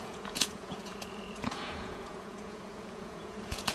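A swarm of wild honeybees buzzing steadily around their exposed comb, with a few short sharp clicks over it.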